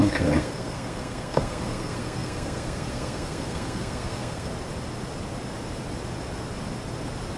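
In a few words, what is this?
voice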